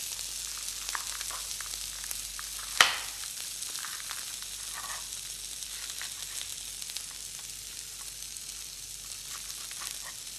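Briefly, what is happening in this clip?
Corn kernels sizzling in a small pan over a gas burner as they roast toward golden, a steady faint high hiss. A few light knife taps on a plate sound as lettuce is cut.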